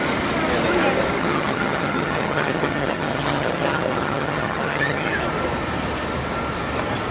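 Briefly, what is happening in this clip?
City street ambience: many voices talking in the background over passing traffic.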